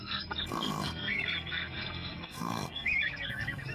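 Husky-type dog howling in a car in high, warbling, wavering phrases, with two short, lower grunt-like sounds between them. The steady rumble of the moving car runs underneath.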